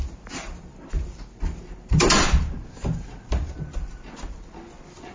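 Scattered light knocks and clicks, with one louder knock or clatter about two seconds in.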